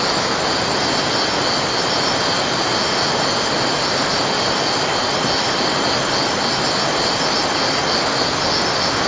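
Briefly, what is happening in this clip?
Crickets chirping steadily in a continuous chorus over a constant background hiss.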